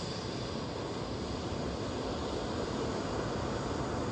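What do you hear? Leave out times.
Soko G-2 Galeb jet trainer's Rolls-Royce Viper turbojet running while the jet taxis. A high whine over a steady rush of noise.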